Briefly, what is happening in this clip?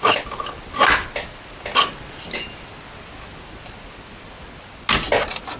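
Light, irregular clicks and taps of a thin metal pry tool working at a small plastic cable connector on a computer's metal chassis, prying to free the power cable's plug.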